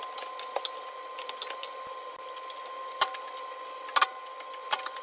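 Scattered sharp metal clicks and clanks, about seven of them with a double knock about three and a half seconds in, from a lug wrench and wheel-lock key being fitted to lug nuts. They sit over a steady faint hum. No air ratchet is heard running.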